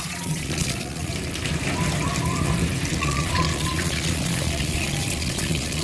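Water trickling steadily from a tap into a stainless-steel kitchen sink.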